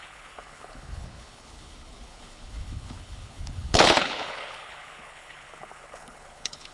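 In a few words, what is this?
rifle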